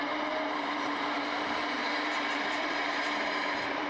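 Sound module of a radio-controlled Hitachi Zaxis model excavator playing a steady diesel engine sound through its small speaker while the machine works.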